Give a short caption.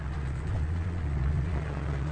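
Toyota Tacoma pickup crawling up a steep, rocky dirt trail: a low, steady engine hum with the tyres crunching and ticking over loose gravel and stones. The engine note shifts a little a few times as the load changes on the climb.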